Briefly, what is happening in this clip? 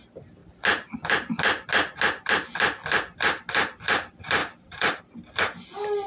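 Kitchen knife chopping garlic on a plastic cutting board.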